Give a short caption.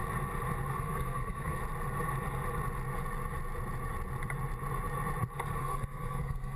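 Wind rushing over a handlebar-mounted camera on a moving bicycle: a steady, loud noise with constant hum-like tones through it, dipping briefly a couple of times.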